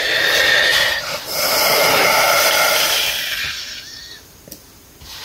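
A man's faint breathing while he smokes a tobacco pipe: two long, airy breaths, the second about two seconds long, then near silence.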